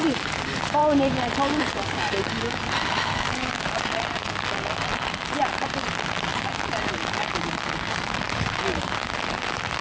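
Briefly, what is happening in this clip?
Steady rain falling, a continuous crackly patter.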